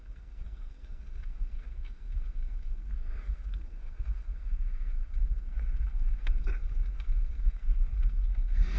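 Bicycle riding over a rough footpath: a steady low rumble of tyres and wind on the camera, with scattered small clicks and rattles, and a short whoosh about eight and a half seconds in.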